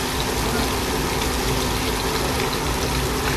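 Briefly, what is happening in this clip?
Pieces of fish sizzling steadily in hot oil in a pan, with a few small crackles and pops.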